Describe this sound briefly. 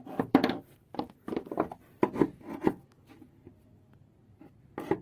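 Steel chisel scraping and prying at a carved ornament on a wooden gate, working it loose.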